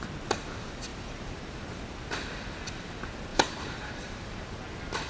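Tennis rally on an indoor hard court: four sharp pops of the ball struck by racquets and bouncing, about every second and a half, the loudest about two-thirds of the way in.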